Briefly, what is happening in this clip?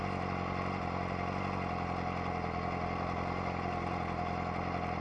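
Sport motorcycle engine being started.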